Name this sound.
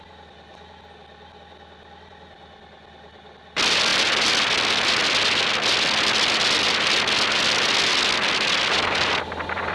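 vehicle engine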